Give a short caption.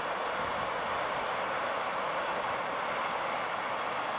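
Steady rolling noise of a long electric-hauled freight train passing, its wagons' wheels running on the rails.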